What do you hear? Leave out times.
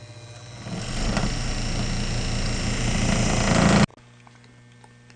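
Small electric motor of a lab overhead mixer, run through a knob speed controller.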